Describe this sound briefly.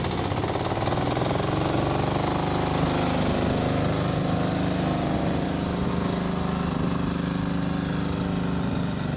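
Small engine of a ride-on manure scraper running steadily as the machine scrapes manure across a pen floor.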